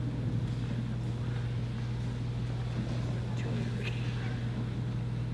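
Steady low hum filling a large gymnasium between readings, with a few faint taps and rustles over it.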